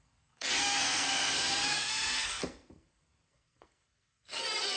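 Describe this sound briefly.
Woodworking power tools running on wood.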